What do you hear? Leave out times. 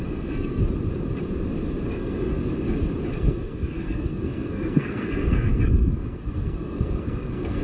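Strong wind buffeting a chest-mounted camera's microphone, making a loud, steady low rumble.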